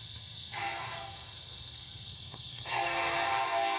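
Air horn of an approaching Kansas City Southern SD70MAC locomotive, heard from a distance: one long blast beginning just under a second in, then a second, louder long blast from about three seconds in. A steady high hiss runs underneath.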